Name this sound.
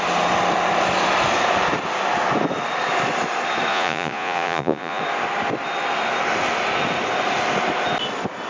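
construction machinery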